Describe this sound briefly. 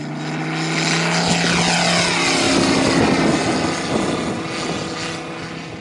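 Radio-controlled scale model Sea Fury's engine and propeller throttling up for the takeoff roll, rising in pitch.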